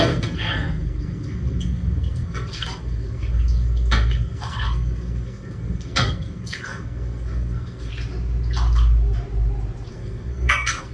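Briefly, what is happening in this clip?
Soup being ladled from a pot into a bowl: liquid pouring and splashing, with a ladle or spoon clinking against the pot and bowl several times.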